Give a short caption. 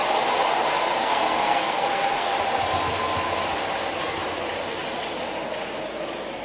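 A large congregation applauding and cheering together, a steady wash of noise that slowly dies down.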